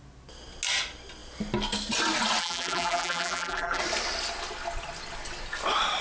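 Loud rushing water. A couple of short knocks about a half and one and a half seconds in, then a dense rush that builds toward the end.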